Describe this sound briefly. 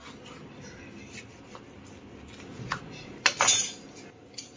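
Chef's knife slicing through squeezed orange peels onto a wooden cutting board: scattered soft taps and cuts.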